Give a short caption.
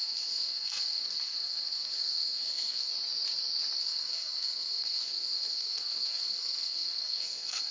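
Steady, high-pitched insect chorus.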